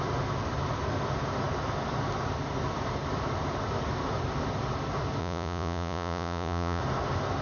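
Steady engine and road noise inside the cab of a moving vehicle: an even low hum under a constant rush.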